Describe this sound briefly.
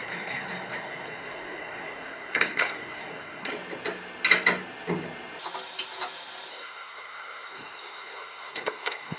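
Small metal clicks and clinks of a steel bolt, washers and nut being fitted through wood and tightened with a ratcheting wrench.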